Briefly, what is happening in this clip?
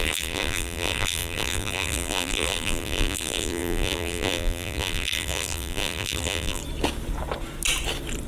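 Close-miked chewing of chow mein noodles, with wet mouth sounds throughout.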